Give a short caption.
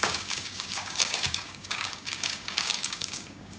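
Plastic wrapping crinkling and rustling in irregular crackles as it is handled around a piece of sugar paste.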